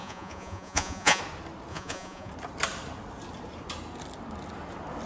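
A handful of sharp, short mechanical clicks and knocks scattered over a low steady background hum, the loudest a little over half a second in.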